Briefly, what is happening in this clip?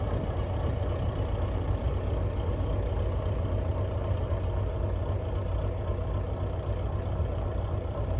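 Engine of a 1967 Scania Vabis LS 76 hot-rod truck idling steadily.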